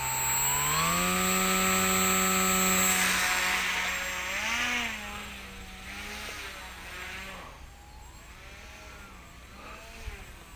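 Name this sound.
RC aircraft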